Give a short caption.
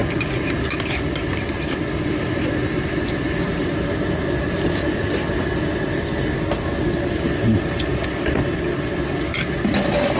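Spoon and dishes clinking now and then against ceramic plates and a soup bowl.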